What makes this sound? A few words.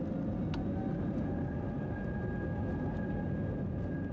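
jet engine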